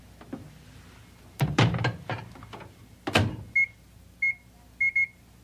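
Microwave oven being loaded and set: knocks as the covered dish goes in and the door shuts with a thud, then four short beeps from the touch keypad as the cook setting is entered.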